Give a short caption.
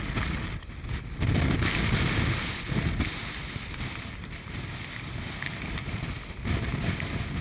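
Wind buffeting the microphone on an open ship's deck, over the rush of heavy seas breaking and sweeping along the hull.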